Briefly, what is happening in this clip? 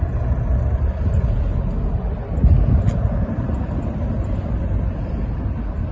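Low rumble and handling noise from a hand-held phone being moved around inside a car.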